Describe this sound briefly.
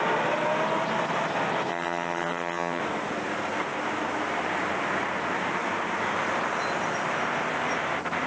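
City street traffic.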